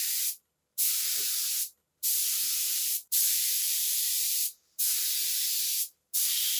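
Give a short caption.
Gravity-feed spray gun on compressed air spraying car paint in repeated short passes.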